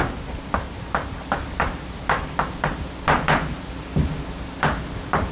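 Chalk writing on a blackboard: a quick, irregular series of sharp taps and short strokes as the words are written.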